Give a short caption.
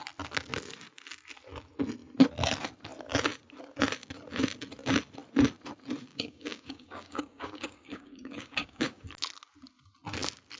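Close-miked eating sounds: chewing and crunching of a soft mousse cake and a piece of baked pizza crust.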